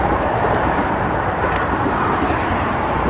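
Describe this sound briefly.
Steady drone of road traffic crossing a bridge.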